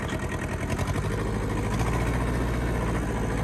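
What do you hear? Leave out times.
Ford 1700 compact tractor's three-cylinder diesel engine running steadily under way, heard from the driver's seat.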